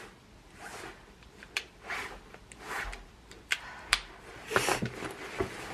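Swishing rustle of a nylon down parka being handled and taken off, with a few sharp plastic clicks from a small case in the hands: one about one and a half seconds in, then two close together about three and a half seconds in. The heaviest rustling comes about four and a half seconds in, as the coat comes off.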